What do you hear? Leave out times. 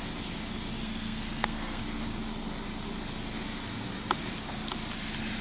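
Heard from inside a truck's cab in an automatic car wash: a steady low hum.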